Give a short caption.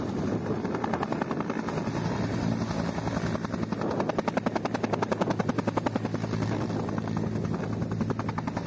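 Bell 212 helicopter hovering low, its two-bladed main rotor beating steadily over a high, steady whine from its twin turboshaft engines.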